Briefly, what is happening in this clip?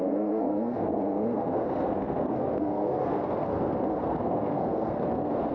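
Dirt bike engine revving up and down continuously as it is ridden hard off-road.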